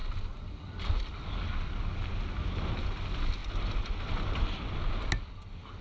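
Wind buffeting a GoPro's microphone on a downhill mountain-bike run, over the rush of tyres rolling across dirt and rock. The trail noise grows louder from about half a second in, and two sharp knocks come about a second apart near the end.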